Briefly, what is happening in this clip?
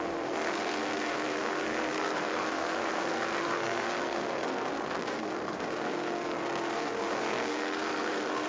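Midwest Lights sprint car engine at racing speed, heard from the cockpit.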